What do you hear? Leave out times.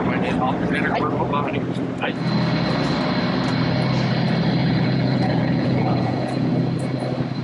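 A steady mechanical drone with a low hum, under indistinct voices.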